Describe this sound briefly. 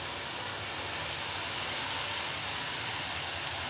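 Steady sizzle of tomato-onion masala frying in a wok, with pre-fried minced meat just added on top.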